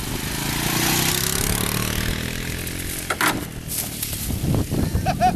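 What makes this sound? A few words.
ATV engine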